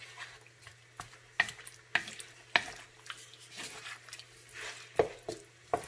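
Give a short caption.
A utensil stirring chicken wings in coconut milk in a pot: a scatter of light, irregular knocks of the utensil against the pot over a steady low hum.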